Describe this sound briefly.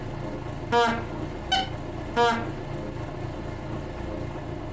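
A car horn giving short toots, some in quick pairs and some single, over a steady low engine rumble.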